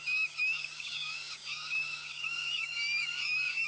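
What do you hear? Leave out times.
Saker falcon chicks begging for food at the nest as the adult arrives with prey.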